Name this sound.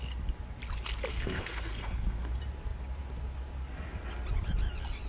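fishing reel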